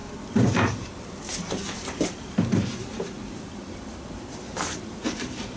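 A few short knocks and clunks of leather shoes being handled and set down on a wooden bench top, the loudest about half a second in and again about two and a half seconds in.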